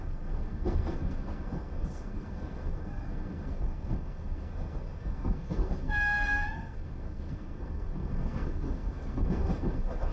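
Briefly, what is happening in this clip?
Running noise heard inside a DART electric commuter train carriage: wheels clicking over the rails.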